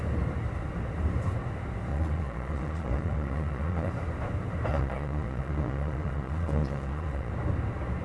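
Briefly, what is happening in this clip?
Kintetsu Urban Liner Plus limited express train running.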